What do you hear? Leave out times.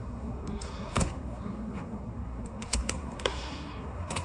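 Knife cutting along a rabbit's backbone while deboning it: faint, irregular small clicks and snaps as the blade works against the bone.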